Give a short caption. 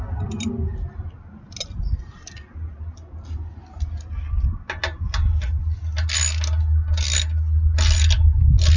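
Hand ratchet wrench tightening the mower engine's oil drain plug.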